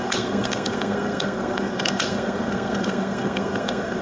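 KYP self-adjusting wire stripper's jaws and spring mechanism clicking softly as the tool is worked in the hand: a few faint ticks, with two sharper clicks about a third of a second in and just past two seconds.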